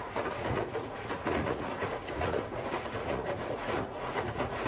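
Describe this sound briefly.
Hoover H-wash 300 Plus washing machine tumbling a wet load during the wash.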